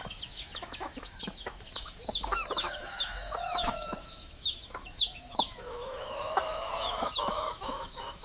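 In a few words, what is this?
chicken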